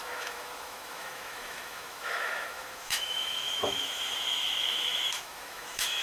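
Aldi Work Zone butane gas soldering iron set up as a hot-air gun: a sharp click about two and a half seconds in, then a steady gas hiss with a high whistling tone. The hiss stops with another click a couple of seconds later, and after a third click half a second on it starts up again.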